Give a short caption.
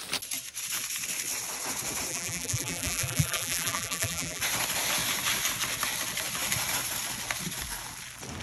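Rubber-gloved hands working a soap-loaded sponge.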